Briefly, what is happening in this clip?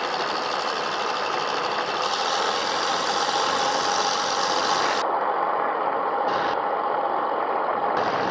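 Ferry's engine running steadily, heard on board, with an even whine over the noise.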